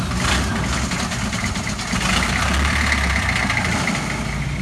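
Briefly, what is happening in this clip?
Longtail boat's stern-mounted engine running loudly and steadily as the boat travels along the creek.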